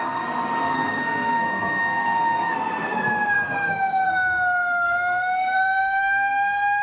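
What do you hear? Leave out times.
Fire truck sirens across a few cuts. First a siren falling in pitch.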